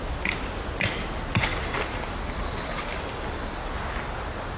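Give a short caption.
Axe striking a wooden stake.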